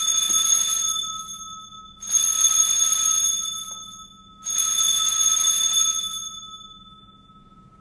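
Altar bells rung three times, each ring lasting about two seconds and fading, the last dying away near the end. They mark the elevation of the consecrated host after the words of consecration.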